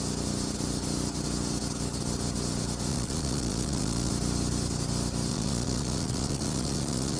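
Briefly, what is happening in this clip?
Steady hiss with a low electrical hum underneath, unchanging throughout: the bare noise floor of a silent film's transfer, with no sound of its own.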